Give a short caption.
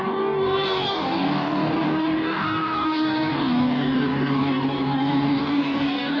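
A car's engine running hard on a road course as the car drives past.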